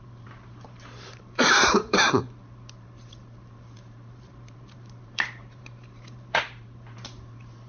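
A man coughs twice in quick succession about two seconds in. A few seconds later come two short, sharp clicks about a second apart, over faint room hum.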